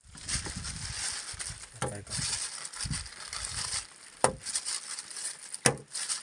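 Plastic bag rustling as small fish are taken out and dropped onto a rusty metal plate, with two sharp slaps in the second half as fish land on the metal.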